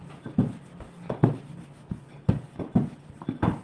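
Wooden rolling pin rolling dough out on a metal worktop, with about eight irregular knocks and taps as the pin goes back and forth.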